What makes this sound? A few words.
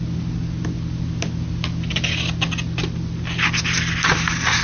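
book page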